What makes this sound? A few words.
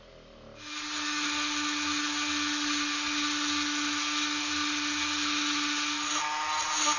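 rotary tool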